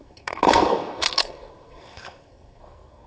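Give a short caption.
9mm semi-automatic pistol firing MAXXTECH 115-grain steel-case ammunition, which the shooter found under-pressured and inconsistent.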